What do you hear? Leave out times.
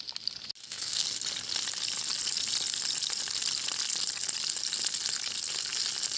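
Hot oil sizzling in a flat frying pan as banana-leaf-wrapped pomfret parcels fry in it.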